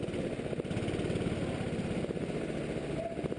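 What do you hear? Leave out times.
Go-kart engine heard close up from onboard, running at low revs and idling.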